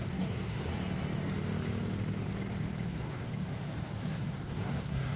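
Passenger bus engine idling steadily alongside, a constant low hum over the general noise of road traffic.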